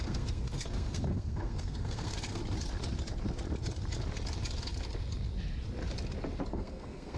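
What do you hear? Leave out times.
Wind buffeting the microphone of a mountain bike rider's POV camera while the downhill bike rolls fast over a dirt trail, with tyre noise and scattered clicks and rattles from the bike.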